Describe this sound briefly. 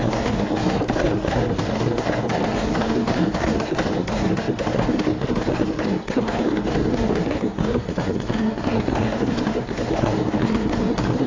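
Many M16 rifles firing semi-automatic at once along a firing line, the shots overlapping into continuous dense gunfire with no pause.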